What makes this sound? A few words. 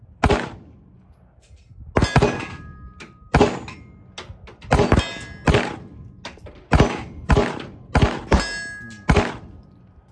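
gunshot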